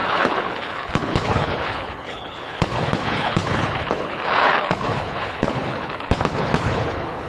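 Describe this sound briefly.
Starmine fireworks barrage: shells bursting in quick succession, many sharp bangs over swells of crackling hiss.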